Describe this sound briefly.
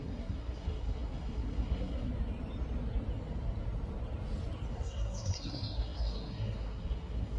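Low, steady rumble of a Class 66 diesel freight locomotive's two-stroke V12 engine as it approaches slowly hauling loaded hopper wagons. Birds chirp briefly a few times over it.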